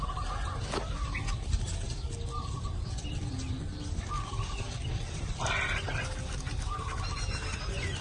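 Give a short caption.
Birds calling in short, repeated pitched notes over a steady low rumble.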